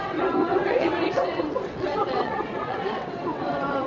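Chatter of several people talking over one another in a street crowd.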